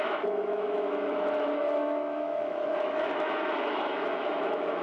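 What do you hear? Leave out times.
Rally car engines running at night, a loud steady drone of several engine tones.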